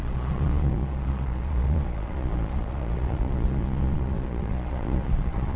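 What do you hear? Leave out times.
Mazda MX-5 Miata engine running steadily while driving, mixed with tyre and wind noise heard from the driver's seat with the roof down.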